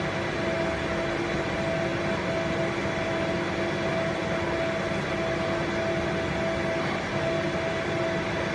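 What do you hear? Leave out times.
Laser marking machine with a rotary chuck attachment running.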